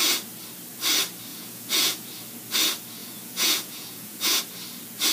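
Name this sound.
breathing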